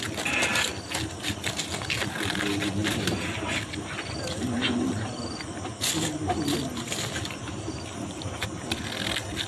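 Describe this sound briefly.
Cats chewing crisp corn-stick snacks (Momogi), heard as irregular sharp crunching clicks. Behind them a cricket chirps at intervals over a steady insect drone.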